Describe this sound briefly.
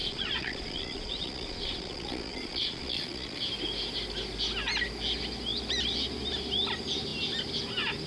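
Several birds calling at once, a busy chorus of short chirps and whistles, over a steady high-pitched hum.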